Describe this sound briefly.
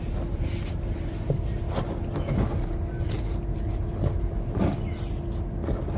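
Steady low rumble of traffic with short rustles and scrapes from handling soil and potted plants. A few high-pitched falling whistles come and go over it.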